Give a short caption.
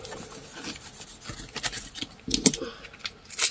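Banknotes and paper envelopes rustling and crinkling as folded notes are handled and slid into an envelope. The crinkles are short and scattered.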